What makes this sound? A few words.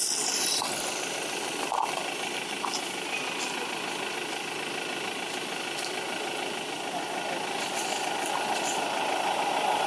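vehicle engine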